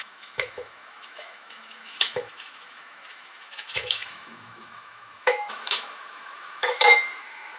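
Butter unwrapped from its wrapper and dropped into a bowl, then pieces of a dark chocolate bar added, knocking against the bowl: a series of short clicks and knocks, growing louder in the second half, with the loudest two near the end.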